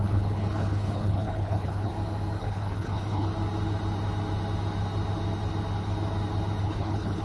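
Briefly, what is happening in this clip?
Bendix front-loading washing machine in its final spin at up to 1000 rpm, its drum spinning an unbalanced load.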